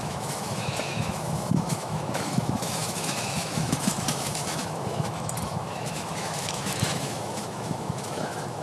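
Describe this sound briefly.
A Weimaraner puppy digging in crusted snow: irregular crunching and scraping as its paws and snout break up icy chunks.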